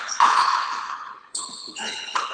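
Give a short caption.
Frontenis rally: a rubber ball cracking off strung rackets and the frontón's wall, about a dozen sharp hits, each echoing and dying away.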